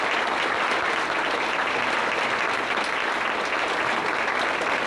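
Audience applauding: the steady, dense clapping of many hands.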